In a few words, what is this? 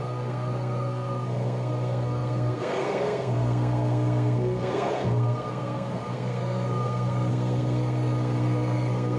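vacuum cleaner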